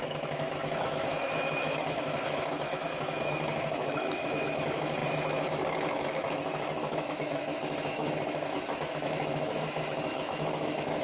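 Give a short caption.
Handheld electric mixer running steadily, its beaters whisking raw eggs in a glass bowl.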